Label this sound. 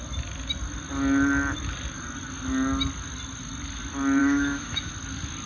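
frog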